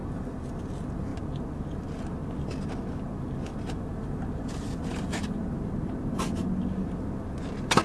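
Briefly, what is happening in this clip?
Close-miked chewing and mouth noises from eating a fried chicken finger.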